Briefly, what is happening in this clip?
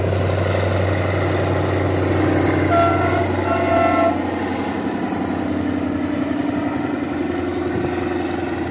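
DE24000-class diesel-electric banking locomotive passing under load, its diesel engine giving a steady low drone over the rumble of wagons on the rails.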